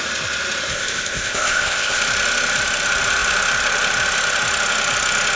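BMW E92 328i's inline-six engine idling, with a faint steady high whine from the power steering, now almost completely gone after a fresh fluid change. The sound gets a little louder about one and a half seconds in.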